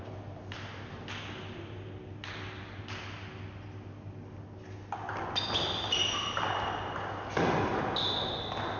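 Table tennis ball knocking: four slow single knocks spaced about a second apart, then from about five seconds in a rally, the ball clicking quickly back and forth off the table and bats with a short ringing ping on each hit.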